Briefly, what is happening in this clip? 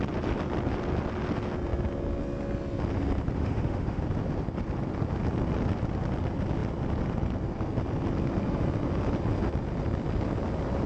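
Inline-four engine of a 2015 Yamaha YZF-R1 motorcycle running under way, its pitch shifting up and down through the bends, with heavy wind noise on the windscreen-mounted camera's microphone.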